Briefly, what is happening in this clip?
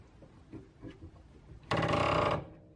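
A new ball bearing on a Singer PA 10-8 sewing machine motor shaft creaking as a pipe clamp forces it along the shaft.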